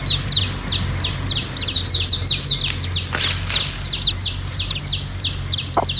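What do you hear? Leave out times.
Baby chicks peeping.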